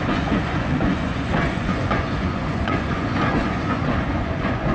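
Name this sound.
train wheels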